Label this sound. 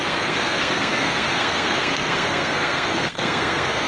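waterfall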